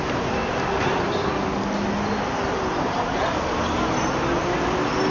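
Football crowd in the stands: a steady hubbub of many voices, with a few drawn-out calls that rise and fall.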